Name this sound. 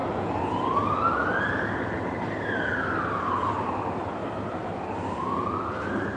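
siren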